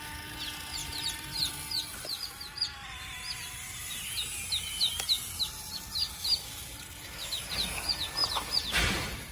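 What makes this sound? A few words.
chicken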